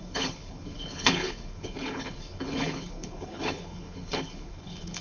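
A steel spoon scraping across a flat tawa (griddle) while stirring dry-roasting whole spices, fenugreek and mustard seeds, in repeated strokes a little more than one a second.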